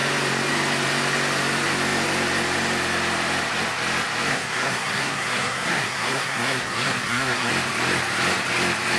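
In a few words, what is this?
motorcycle engine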